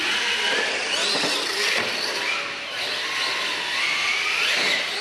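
Radio-controlled monster trucks launching and racing: their electric motors whine, the pitch rising and falling as they speed up and ease off.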